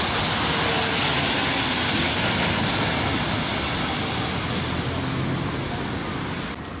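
Mercedes-Benz Citaro C2 NGT natural-gas city bus passing close and pulling away, its engine and its tyres hissing on the wet road fading steadily as it goes. The sound drops off suddenly near the end.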